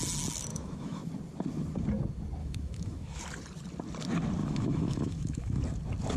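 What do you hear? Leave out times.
Hooked largemouth bass splashing at the surface as it is reeled up beside a plastic fishing kayak, with knocks and handling noise against the hull and wind rumble on the microphone.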